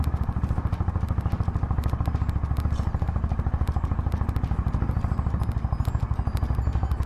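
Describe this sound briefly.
Honda H'ness CB350's single-cylinder engine running with a steady, rapid, even thump as the motorcycle is ridden along a dirt road.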